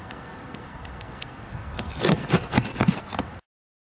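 Knife slitting the packing tape on a cardboard box: quiet handling at first, then about two seconds in a quick run of scratchy rips and taps against the cardboard. The sound cuts off suddenly near the end.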